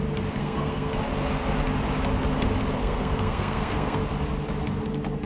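Steady low rumble of strong wind buffeting the microphone.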